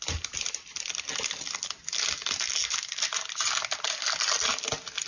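Foil trading-card booster pack wrapper crinkling and being torn open, in irregular bursts that are loudest about two seconds in.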